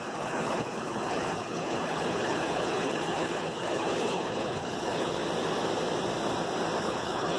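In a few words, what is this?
wind noise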